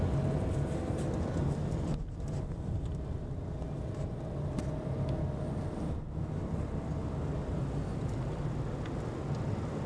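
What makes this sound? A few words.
car interior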